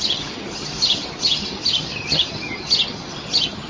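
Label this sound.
bird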